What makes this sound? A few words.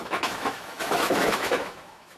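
paper rustling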